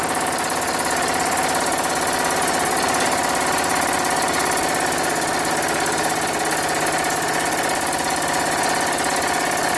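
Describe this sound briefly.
Mamod-based horizontally opposed twin-cylinder model steam engine running steadily under steam, a continuous fast mechanical running sound at an even speed.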